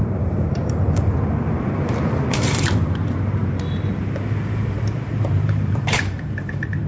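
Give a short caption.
Scattered metallic clicks and clatter as a servo motor and its screws are handled and fitted on an aluminium CNC frame.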